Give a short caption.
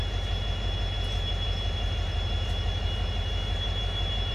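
Indian Railways WDP4D diesel locomotive running as it moves slowly along the track.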